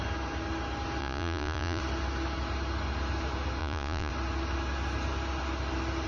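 Steady low rumble of a heavy truck engine running, with a constant hum over it.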